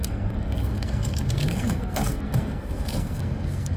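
Cardboard box flaps and styrofoam packing blocks being handled while a box is opened: scrapes, rustles and crackles, with one sharp knock about two and a half seconds in, over a steady low rumble.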